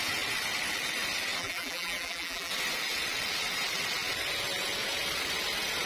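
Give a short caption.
Band sawmill cutting a teak log: the blade running through the wood over the saw's motor, a steady loud sawing noise whose tone shifts abruptly several times.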